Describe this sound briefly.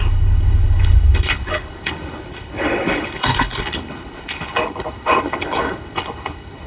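Rapid small metallic clicks and rattles from an old steel road bike's headset and fork being worked loose by hand.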